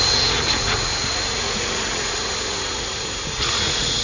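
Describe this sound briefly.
Mikado Logo 800 Xxtreme electric RC helicopter spooling up.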